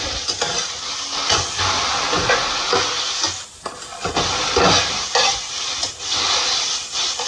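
Diced chicken and chopped red onion sizzling in oil in a metal pan, with a spatula stirring and scraping across the pan's bottom in several sharp strokes.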